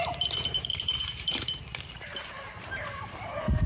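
Rabbit-hunting beagle baying faintly off in the brush: a wavering call at the start and a longer held one near the end. A short low thump comes just before the end.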